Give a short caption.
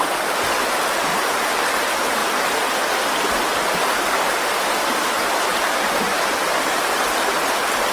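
Shallow Virgin River flowing over stones with a steady rush.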